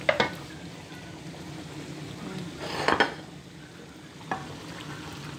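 A wooden serving spoon scooping food from the cooking pans onto a plate. It clacks against the plate and pan a few times, loudest in a short scraping clatter about halfway through, over a steady low hum.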